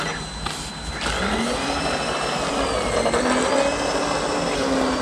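Small electric motor of a homemade radio-controlled boat whining: it spins up about a second in and then runs at a steady pitch.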